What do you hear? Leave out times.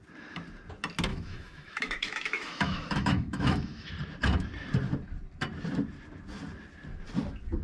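Irregular clicks, knocks and scrapes of hands working metal parts, pipe and wiring inside a gas furnace cabinet.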